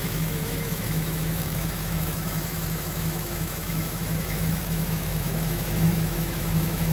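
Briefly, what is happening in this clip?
Chevrolet 350 small-block V8 idling steadily.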